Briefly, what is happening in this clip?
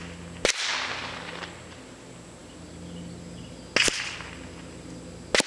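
Four sharp gunshot cracks from shots fired at the target from about 150 yards away.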